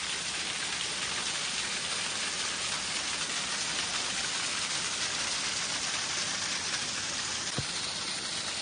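Small waterfall cascading down a rock cleft: a steady rush of falling water splashing over the rocks.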